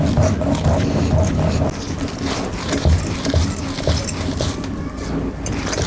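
Stone roller being rolled back and forth over a flat stone grinding slab (pata), crushing wet spice masala: uneven stone-on-stone scraping with short knocks, one sharper knock about halfway through.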